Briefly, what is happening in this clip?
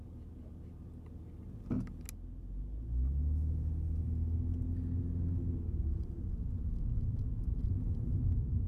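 Car engine heard from inside the cabin, idling at a standstill.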